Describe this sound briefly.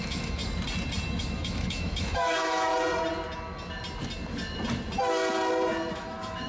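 Diesel freight locomotive horns sounding over the rumble of moving trains.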